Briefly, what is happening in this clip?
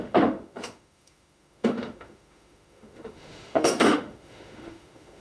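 Small hammer peening the snipped end of a copper boat nail over its rove, with a dolly held against the nail head on the other side, to set a clinker-plank rivet. It comes as short runs of light, quick taps.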